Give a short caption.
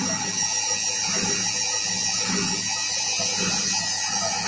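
Candy CS 105 TXT R washing machine on its spin cycle.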